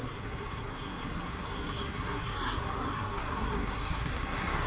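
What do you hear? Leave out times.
Motorcycle riding slowly through city traffic: the Bajaj Pulsar RS 200's single-cylinder engine running under a steady rumble of traffic.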